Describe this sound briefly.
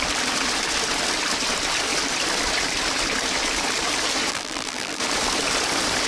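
Small forest waterfall and stream, water rushing and splashing steadily without a break.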